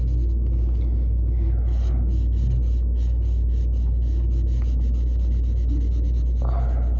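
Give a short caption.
Felt-tip marker rubbing back and forth on paper while colouring in, in many quick short strokes, over a steady low hum.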